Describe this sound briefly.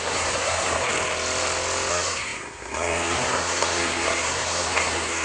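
Honda GX35 four-stroke brush cutter engine running steadily while the cutter mows grass, its pitch wandering a little.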